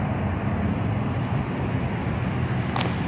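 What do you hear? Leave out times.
Steady outdoor background noise of a parking lot: a low hum with distant road traffic.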